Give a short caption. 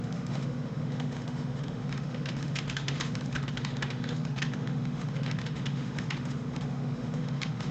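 Typing on a computer keyboard: irregular, faint key clicks, heard over a steady low hum.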